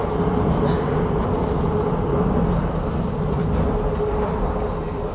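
Underground train of the Nuremberg U3 line running between stations, heard from inside the car: a steady low rumble with a faint, even whine.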